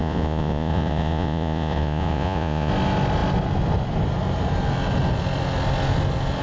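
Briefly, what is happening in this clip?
Motorbike engine running steadily at cruising speed, heard from on the bike, with wind rumble on the microphone. Its pitch dips and rises a little a few times, as with small throttle changes.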